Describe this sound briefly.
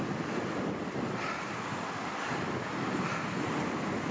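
Wind buffeting the microphone over the steady wash of breaking waves.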